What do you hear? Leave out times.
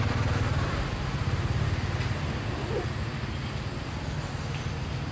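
Low, steady rumble of a motor vehicle engine.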